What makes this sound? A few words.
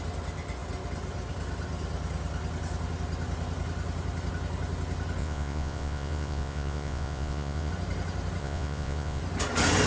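sawmill engine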